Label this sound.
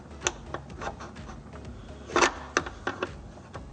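hand tool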